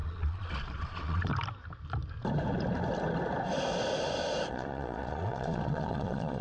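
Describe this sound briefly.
Choppy water slapping and splashing around a camera at the sea surface.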